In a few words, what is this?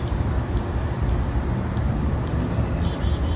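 bird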